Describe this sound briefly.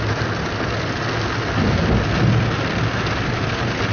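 Heavy rain and hail pelting a car's roof and windshield, heard from inside the cabin as a steady dense hiss.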